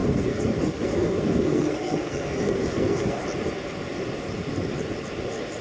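An insect chirping in an even rhythm, about two to three short high chirps a second, over a steady low rumble that eases off over the first few seconds.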